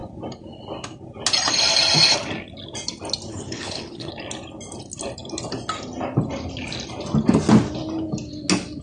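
Toy Miele washing machine filling its drum with water for the first rinse: water trickling and dripping in, with a brief hiss about one and a half seconds in and two sharp knocks near the end.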